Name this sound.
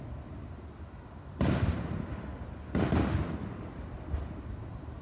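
fireworks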